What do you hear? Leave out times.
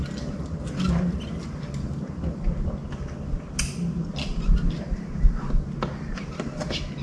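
Climbing gear clinking and tapping: carabiners and quickdraws on a climber's harness, with scattered small scrapes and knocks.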